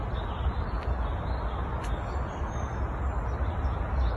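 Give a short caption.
Wild birds chirping.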